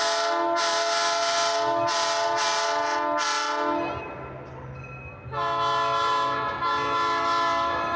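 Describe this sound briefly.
Diesel locomotive sounding two long horn blasts.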